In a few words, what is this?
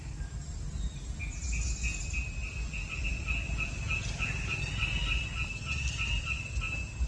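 insect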